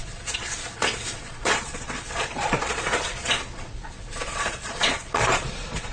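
Small cardboard coffee-capsule boxes and pods being handled: soft rustles and a few light knocks, with a sharper knock about five seconds in.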